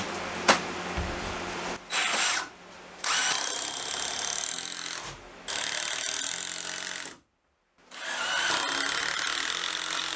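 Red cordless impact driver running in four separate runs, the longer ones about two seconds each, driving screws into wooden framing studs. Two sharp clicks come before the first run.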